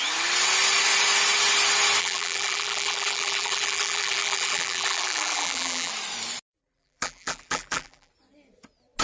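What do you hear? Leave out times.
Electric hand drill boring holes through a switchboard sheet.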